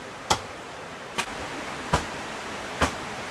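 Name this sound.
knocking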